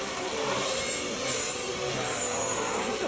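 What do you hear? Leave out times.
Align T-Rex 250 electric radio-controlled helicopter flying.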